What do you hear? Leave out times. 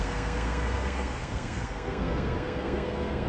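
Overheated SUV radiator venting under pressure.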